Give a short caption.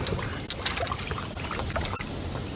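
Steady high-pitched insect drone.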